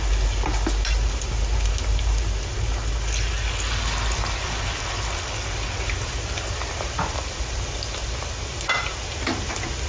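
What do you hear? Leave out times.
Small-shrimp batter fritters sizzling in hot oil in a frying pan.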